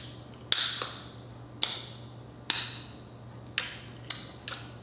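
A series of about eight sharp clicks, irregularly spaced roughly once a second with a few coming closer together near the end, each ringing briefly.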